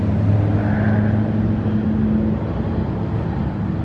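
A steady low machine hum with a faint higher sound briefly about a second in.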